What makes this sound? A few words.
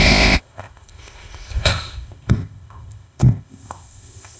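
coffee machine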